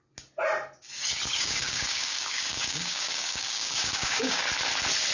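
Yellowfin tuna slices sizzling as they go into hot oil in a wok: a steady frying hiss thick with crackles and spattering oil, starting about half a second in.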